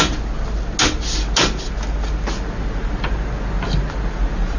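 NZXT H7 Flow PC case's perforated front panel being pressed on and snapping into its clips. Three sharp, loud clicks come in the first two seconds, then two fainter ones.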